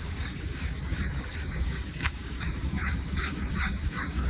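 Soft brush strokes sweeping loose gold foil off textured paper, a faint, quick swishing several strokes a second, as excess foil is brushed away from the gilded areas.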